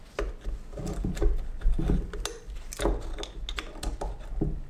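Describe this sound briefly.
Irregular metal clicks, taps and scrapes of a screwdriver prying a thin spring-steel anti-vibration clip off a Suzuki GSX600F front brake caliper.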